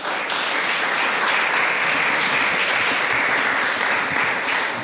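Audience applauding, steady throughout and tapering off near the end.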